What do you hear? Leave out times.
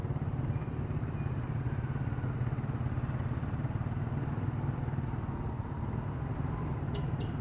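Small motorcycle engine running steadily while riding through town traffic, with road noise from nearby motorcycles and tricycles.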